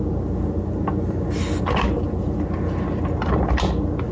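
Light handling of cooked lasagna noodles being lifted and laid into a glass baking dish: a few soft taps and clicks, the clearest about one and a half seconds in and near the end, over a faint steady hum.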